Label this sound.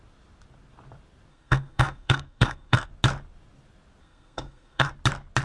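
tapping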